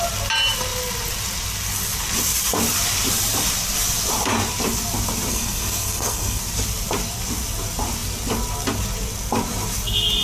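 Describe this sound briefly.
Onion, tomato and ground-spice masala sizzling steadily in a nonstick pan while a wooden spatula stirs it, knocking and scraping against the pan many times.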